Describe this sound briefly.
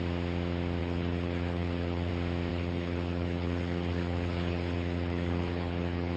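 Cessna 182's six-cylinder piston engine and propeller running at steady power as the plane climbs. It is a continuous drone with air rushing over an outside microphone.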